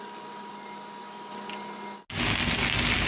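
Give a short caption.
Eggplant halves sizzling and crackling in a little oil on a ridged grill pan.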